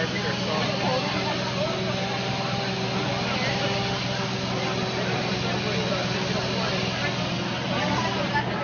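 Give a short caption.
Fire trucks' engines running with a steady low drone, under the unintelligible chatter of a crowd of onlookers.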